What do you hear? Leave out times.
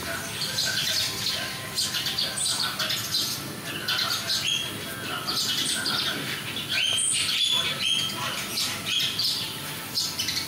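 Small birds chirping and tweeting in quick, high calls.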